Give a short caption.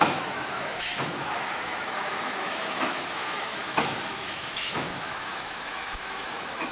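Automatic blister and vacuum-sachet packaging machine cycling.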